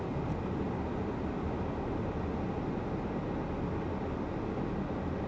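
Steady rumble of a vehicle heard from inside its cab, with no distinct events.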